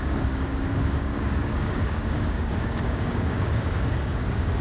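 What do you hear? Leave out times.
Motorcycle engine accelerating away, its note rising with short dips at gear changes.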